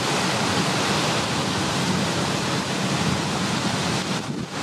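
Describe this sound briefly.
Strong thunderstorm wind blowing in gusts and buffeting the microphone.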